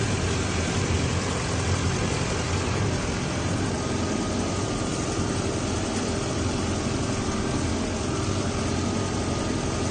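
Mahindra Novo 755 DI tractor's four-cylinder 3800 cc diesel engine running steadily under load while pulling a cultivator through the soil, heard from the driver's seat.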